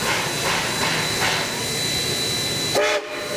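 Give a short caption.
Shay geared steam locomotive working slowly at close range.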